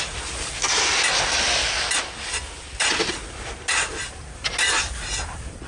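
Shovels digging into a heap of coarse sea salt: a sudden scraping crunch about once a second, the first one longer.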